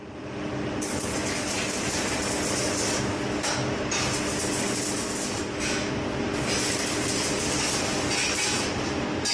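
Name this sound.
chipping hammer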